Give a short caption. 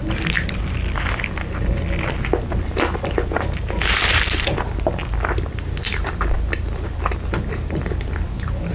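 Close-up eating sounds from a toasted Subway sandwich: repeated bites with crunching and chewing, made up of many irregular sharp clicks with a few longer noisy bursts.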